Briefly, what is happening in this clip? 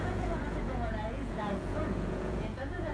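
Tour boat's engine running steadily under way, with the rush of water from its wake and indistinct voices over it.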